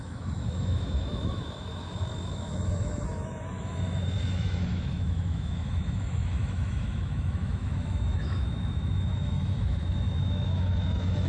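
Battery-powered RC helicopter flying at a distance: a steady low hum from the rotor with a thin, constant high whine from the motor and main gear drive, getting louder near the end as it comes closer. The main gear is 3D-printed PETG carbon fibre, and the owner wonders whether it makes the helicopter quieter than the stock gear.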